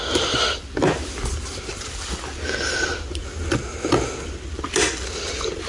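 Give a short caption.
Several sharp metallic clicks from the throttle shaft and linkage of a new Keihin FCR39 carburettor rack being worked by hand.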